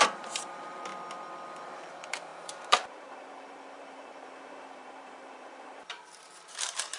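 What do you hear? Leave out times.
Kitchen handling noises.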